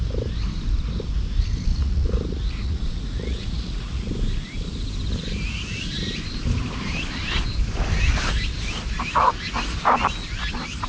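Pale ginger tabby cat purring while being stroked, a low steady rumble. Several short sharp crackles come near the end.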